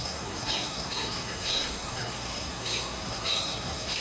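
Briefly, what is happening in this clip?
Steady high-pitched drone of insects.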